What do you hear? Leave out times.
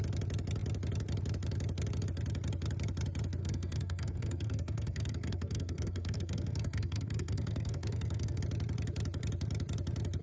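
2015 Harley-Davidson Sportster Iron 883's air-cooled 883 cc V-twin idling steadily just after starting.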